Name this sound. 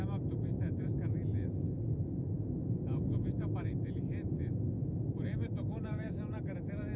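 car interior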